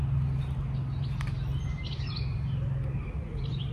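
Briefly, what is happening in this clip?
Birds chirping here and there in the background over a steady low hum.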